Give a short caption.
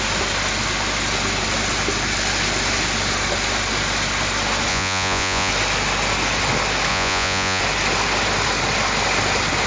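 Steady rushing of water and air past a moving boat, with the low, even hum of the boat's engine underneath.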